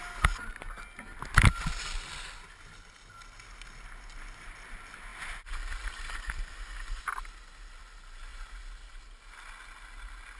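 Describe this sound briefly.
Skis hissing and scraping over packed snow, heard through a helmet-mounted GoPro.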